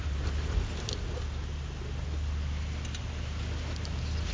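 Range Rover Sport's engine running with a steady low drone, with a few light clicks scattered over it.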